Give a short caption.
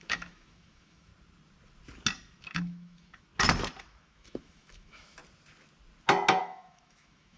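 Scattered knocks and clanks as a log is levered with a cant hook and set on a Woodland Mills portable band sawmill's steel bed, against its log stop and clamp. About seven sharp hits come at uneven intervals.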